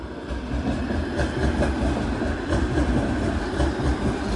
Sound effects > Vehicles
A tram passing by from distance on Insinöörinkatu 23 road, Hervanta aera. Recorded in November's afternoon with iphone 15 pro max. Road is dry.
sunny, tampere, tram